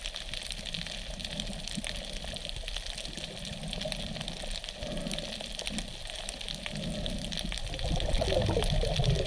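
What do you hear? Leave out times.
Underwater reef ambience heard through a submerged camera.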